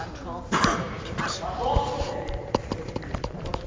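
Indistinct voices of several people talking in a large hall, with a few sharp knocks, the loudest near the end.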